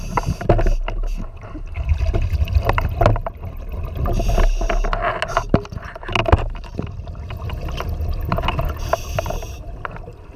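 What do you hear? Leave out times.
Scuba diver breathing through a regulator underwater.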